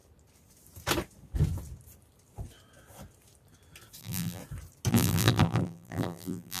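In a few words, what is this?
spoon stirring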